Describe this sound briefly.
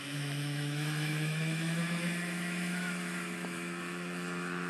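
RC Gee Bee model airplane's motor and propeller throttling up for takeoff.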